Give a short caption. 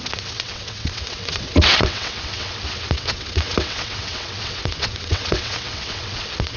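Steady crackling static with scattered sharp pops over a low hum.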